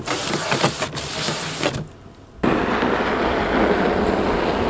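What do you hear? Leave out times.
Car sounds heard from inside the cabin: the engine starting and running, and the rear wiper scraping across a frost-covered rear window.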